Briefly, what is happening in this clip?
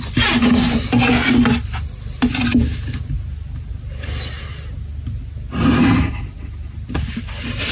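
Pencil scratching lines on paper along a clear plastic set square, in short bursts with pauses, the set square and paper sheets being slid and shifted between strokes.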